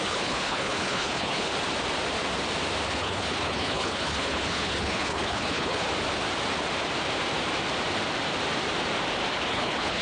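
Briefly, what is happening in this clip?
Pacific Ocean surf breaking on the shore: a steady, even rush of white water, with no single wave crash standing out.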